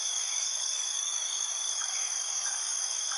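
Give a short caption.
A chorus of crickets trilling without a break in a high, ringing band, with faint short chirps repeating lower down.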